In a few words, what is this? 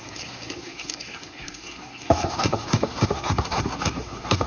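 knife chopping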